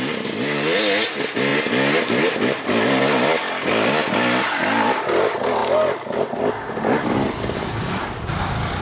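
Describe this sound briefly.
KTM 300 XC-W two-stroke dirt bike engine revving up and down as it climbs a rocky hill.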